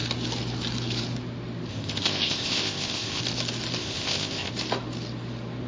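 Crumpled brown paper packing rustling and crinkling in the hands as a small glass bottle is unwrapped from it, a steady run of small crackles.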